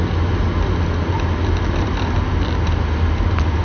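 Steady road and engine noise inside a moving car: a constant low rumble.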